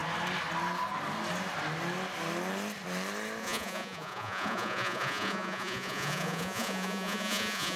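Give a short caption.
Drift car engines revving hard and falling back again and again, with tyres screeching and skidding through long slides.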